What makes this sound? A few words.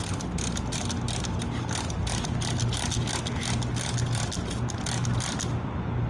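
spray bottle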